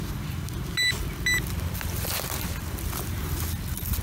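Metal detector giving two short high beeps about half a second apart, the first louder: a signal over a metal target in the dug hole. A click and faint rustling of soil and grass follow.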